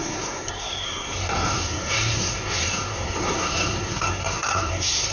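Metal slotted spatula scraping and tapping against a frying pan while stirring fried bitter gourd slices, with a few sharp clinks about four to four and a half seconds in.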